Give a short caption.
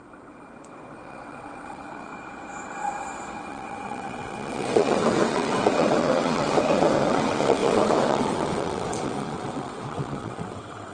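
A passenger train approaching, rushing past close by and fading into the distance.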